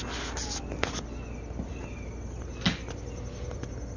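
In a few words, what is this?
insects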